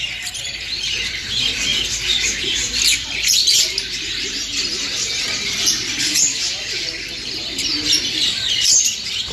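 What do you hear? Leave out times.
A roomful of caged lovebirds chattering all at once: a constant overlapping stream of short, high-pitched chirps and squeaks.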